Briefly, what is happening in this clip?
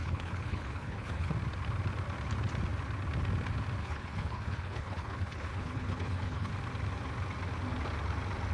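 Tractor engine running steadily: a continuous low rumble.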